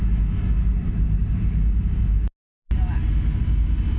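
Loud, steady low engine rumble of a moving vehicle, with faint voices in the background; the sound cuts out completely for a moment about two and a half seconds in.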